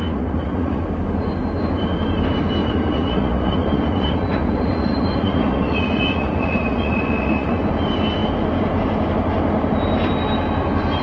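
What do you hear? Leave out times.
A set of CSX diesel helper locomotives running steadily, their engines rumbling.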